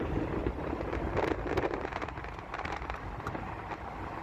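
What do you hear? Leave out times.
Steady road and wind noise of a car driving at speed, heard from inside the cabin.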